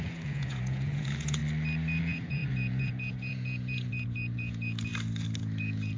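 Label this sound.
metal detector pinpointer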